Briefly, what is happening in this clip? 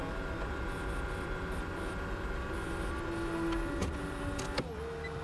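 Skid steer engine running with its hydraulics whining, heard from inside the enclosed cab as the joysticks are worked; the whine shifts in pitch.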